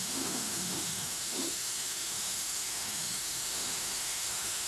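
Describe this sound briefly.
Gravity-feed compressed-air paint spray gun hissing as the trigger is pulled.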